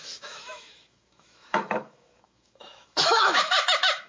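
A person coughing and gagging after swallowing a shot of sesame seed oil: a sharp cough about two seconds in, then a louder, longer vocal outburst near the end.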